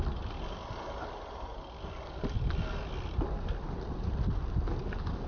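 Giant TCX gravel bike rolling over a rough dirt trail on 38 mm WTB Riddler tyres: steady tyre rumble and crunch with scattered sharp rattles and knocks from the bike over bumps, easing a little about one and a half seconds in.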